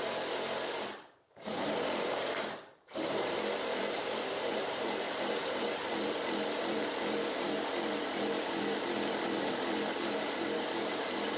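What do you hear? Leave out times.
Makita reciprocating saw cutting a curve through a thick wooden slab.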